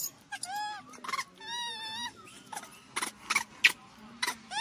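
Baby macaque crying: three high arching calls, the middle one longer and wavering, among short clicks.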